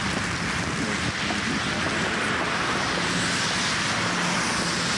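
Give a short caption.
Steady hiss of a wet street in the rain: car tyres on rain-soaked asphalt and falling rain, with a faint engine hum coming and going underneath.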